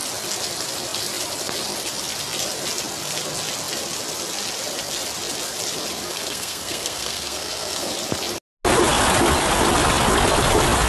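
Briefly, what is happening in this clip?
Steady rain falling, an even hiss of drops with a few faint ticks.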